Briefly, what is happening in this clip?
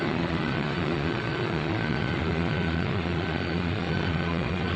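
Bus engine and road noise heard from inside the cabin while driving through city traffic.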